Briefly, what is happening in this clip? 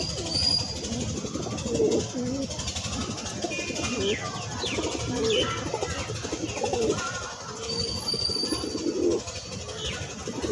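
A flock of domestic pigeons cooing, many low coos overlapping and repeating, with a few thin high chirps above them.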